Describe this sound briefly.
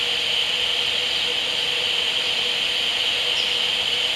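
A steady high-pitched hiss from an HF35C RF analyser's audio output held at a smart meter.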